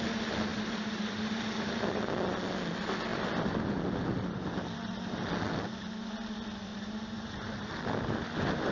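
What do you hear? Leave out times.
Blade 350 QX quadcopter's brushless motors and propellers humming steadily in flight, with wind buffeting the onboard microphone.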